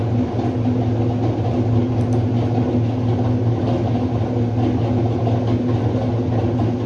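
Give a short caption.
A steady low hum with a droning pitch, holding the same level throughout without swells or breaks.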